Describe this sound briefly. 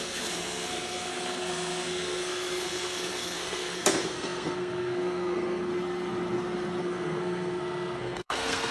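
iRobot Roomba Combo j5+ robot vacuum running: a steady motor hum with a whine.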